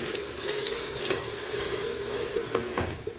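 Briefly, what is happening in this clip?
Onion and spice masala sizzling in a pressure cooker, with a few sharp clicks and scrapes of a wooden spoon against the pot as it is stirred.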